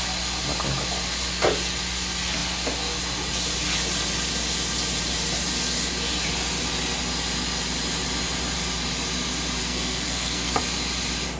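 Steady hiss with a low hum underneath, and a couple of faint taps from a knife spreading frosting on a cake layer. The hiss cuts off suddenly near the end.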